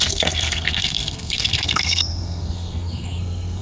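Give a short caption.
Small electric motor of a miniature homemade concrete mixer running with a steady low hum as its drum turns.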